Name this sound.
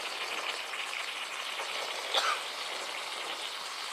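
firework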